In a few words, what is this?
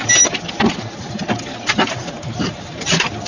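hand tools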